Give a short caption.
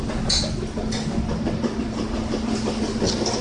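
Steady low machine hum with one constant tone.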